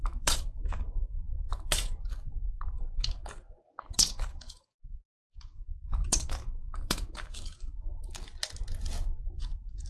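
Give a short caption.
Crunchy bingsu slime being squeezed and worked by hand, its beads crackling and popping.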